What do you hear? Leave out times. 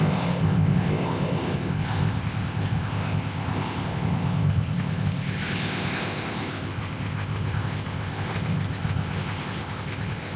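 Demolition-derby cars' engines running and revving hard, several at once, their pitch rising and falling again and again.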